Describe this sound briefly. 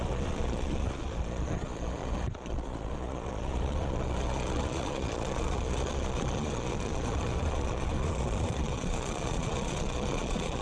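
Miniature steam train running steadily along its track: a continuous rumble and rattle of the train in motion.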